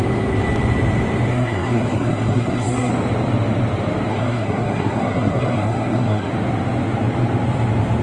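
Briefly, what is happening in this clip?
Alicante light-rail trams running through an underground station: a steady rail rumble.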